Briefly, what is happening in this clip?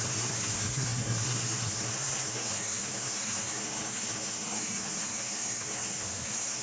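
Heavy thunderstorm downpour hissing steadily on pavement.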